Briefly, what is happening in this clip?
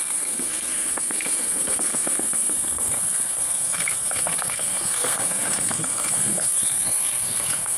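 Mountain bike rolling along a narrow dirt trail through tall grass, with a steady run of small irregular rattles and clicks from the bike and brushing stalks, over a continuous high-pitched hiss.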